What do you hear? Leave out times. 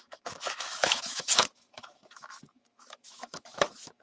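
A cardboard trading-card hobby box being handled and torn open: irregular bursts of scraping, tearing and rustling cardboard and paper, with sharp clicks.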